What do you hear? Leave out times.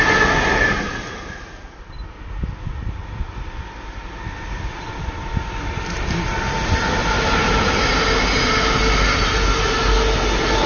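Long freight train of container and trailer-carrying wagons rolling past.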